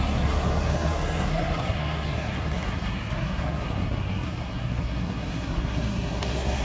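Street traffic: vehicle engines running steadily as a low rumble with a constant hum.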